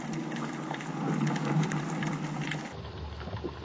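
Underwater ambience heard through a camera housing: a steady hiss with many small clicks and crackles scattered through it. About three seconds in the sound changes abruptly to a duller tone with more low rumble.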